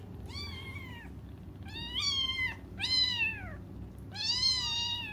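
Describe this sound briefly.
Newborn kittens crying.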